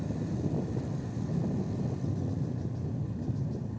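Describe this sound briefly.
A small vehicle's engine running steadily at riding speed, its pitch shifting a little, mixed with wind rumble on the microphone.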